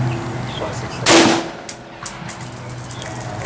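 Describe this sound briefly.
Three rifle shots from an AR-15 in 5.56 NATO.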